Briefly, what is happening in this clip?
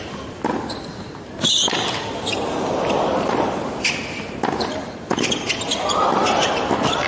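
Tennis ball struck back and forth in a hard-court rally.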